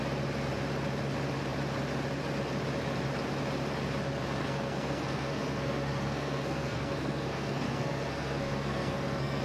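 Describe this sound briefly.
de Havilland Chipmunk's Gipsy Major four-cylinder inline engine and propeller running steadily in cruise flight, heard from inside the cockpit over a constant rush of airflow.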